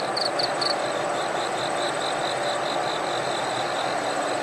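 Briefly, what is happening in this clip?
Steady hum of a standing ED76 electric locomotive's running equipment.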